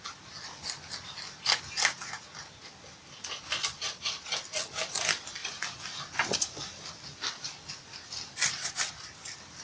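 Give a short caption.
Rabbits chewing fresh leafy green stems: quiet, crisp crunching and snipping in irregular clusters, with light rustling of the leaves.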